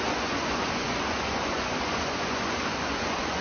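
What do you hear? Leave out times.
Heavy rain falling: a steady, dense hiss with no letup.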